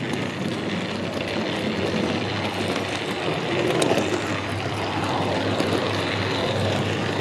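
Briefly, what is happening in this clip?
Tri-ang TC Dock Shunter model locomotive running with its wagons: a steady electric-motor hum under the rolling rumble of wheels on the track.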